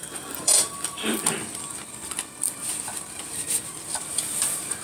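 Scattered light clicks and clinks of plates and utensils as food is handled at a dinner table, with one sharper click about half a second in.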